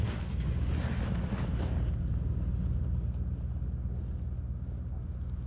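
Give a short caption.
Wind buffeting the microphone: a steady low rumble.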